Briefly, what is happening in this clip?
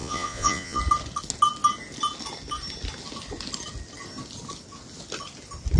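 A herd of goats and sheep grazing.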